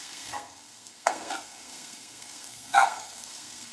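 Bitter gourd slices frying in oil with a faint steady sizzle, and a slotted metal spatula stirring them, knocking against the pan once about a second in and louder again near the end.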